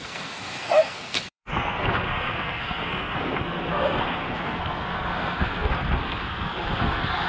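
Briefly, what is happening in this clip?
Wind rumbling on the microphone over moving water.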